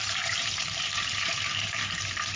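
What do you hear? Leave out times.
Whole spices (cumin seeds, bay leaves, cloves and cinnamon) sizzling and crackling in hot olive oil in a nonstick pan while being stirred with a wooden spoon.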